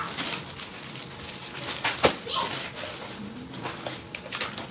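Rustling and crinkling of a fabric reusable shopping bag and plastic-wrapped grocery packets being handled and set down, with irregular crackles and knocks; the sharpest comes a little over one and a half seconds in.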